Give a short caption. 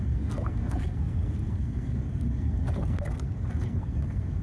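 Steady low rumble of wind on the microphone beside a duck pond. A few short bird calls cut through it.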